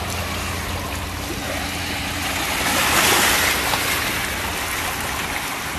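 Small sea waves lapping and splashing against shoreline rocks, over a steady low motor hum that fades out about halfway through.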